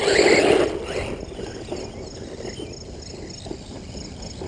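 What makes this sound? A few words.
RC truck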